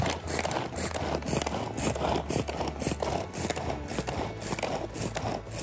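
Pull-cord manual food chopper being worked with quick repeated pulls: its blades spin and rattle chunks of onion and tomato against the plastic bowl, a fast run of clattering strokes.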